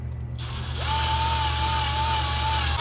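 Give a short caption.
Red brushless cordless drill spinning a citrus reamer inside an orange to juice it, its motor whining.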